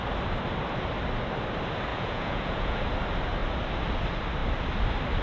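Steady wind noise with an uneven low rumble from wind buffeting the microphone.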